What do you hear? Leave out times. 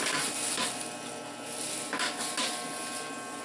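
Corded electric hair clipper running with a steady buzz as it cuts a toddler's short hair, broken by scattered clicks and short louder scratchy noises.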